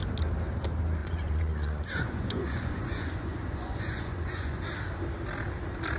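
Crows cawing: a run of short harsh calls repeated about every half second, starting about one and a half seconds in. Before them come a few light clicks, over a low steady hum.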